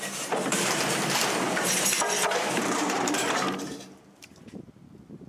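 A 1,750 lb Anyang power hammer toppling over off its wooden pallet onto its side: a sudden loud crash of metal and cracking wood that runs for about four seconds, then dies down to scattered knocks. The fall damages equipment.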